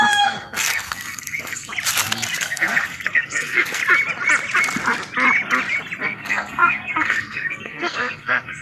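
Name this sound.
ducks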